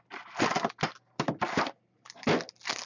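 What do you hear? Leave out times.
Foil wrapper of a hockey card pack crinkling and tearing as it is pulled open by hand: a long run of crackly rustles with short breaks.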